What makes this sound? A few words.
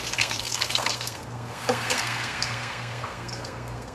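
deep frying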